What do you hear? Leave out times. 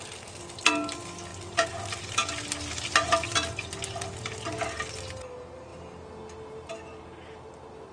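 Knocks and clatter of kitchen work.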